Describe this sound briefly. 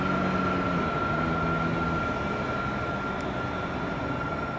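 Lyon T4 electric tram running on its rails: a rumbling wheel-and-track noise under a steady high whine.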